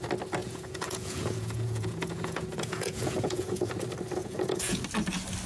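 Screwdriver backing out the screws of a light switch and outlet cover plate, then the wall plate coming off: faint scratchy ticks and small clicks, with two sharper clicks about a second and three seconds in.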